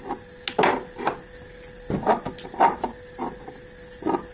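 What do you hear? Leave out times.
Glass spice jars with plastic lids being handled on a cabinet shelf: a run of light clinks and taps, irregular and scattered, over a faint steady hum.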